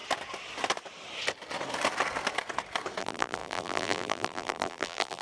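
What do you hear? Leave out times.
Skateboard wheels rolling over rough, gritty street pavement, a steady grinding rumble with many sharp clacks and knocks from the board and trucks.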